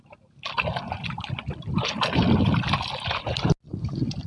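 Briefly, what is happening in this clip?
Small waves lapping and gurgling against the boulders at the water's edge.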